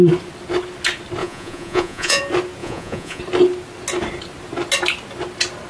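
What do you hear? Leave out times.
A person eating ramyeon noodles from a bowl with chopsticks: brief slurps scattered through, with light clicks of the chopsticks against the bowl. A faint steady hum runs underneath.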